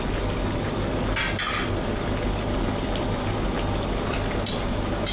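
Curry broth simmering in a wok, with a metal ladle scraping and clinking against the pan twice about one and a half seconds in, and lightly a few more times near the end.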